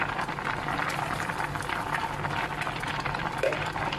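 Water boiling hard in a steel pot of half-cooked basmati rice, a steady bubbling, with one light knock near the end.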